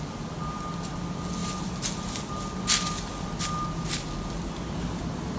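A white-tailed buck stepping through dry fallen leaves: a handful of short, crisp crunches, the loudest about two and a half seconds in. A steady low hum of distant road traffic runs underneath.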